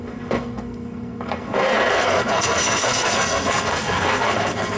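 Dry cereal poured from a cardboard box into a bowl: a dense rattling patter of many small pieces, starting about two seconds in and lasting about three seconds. It follows a couple of light knocks.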